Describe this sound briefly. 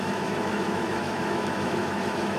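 Miele Automatic 416 washing machine running with a steady mechanical hum.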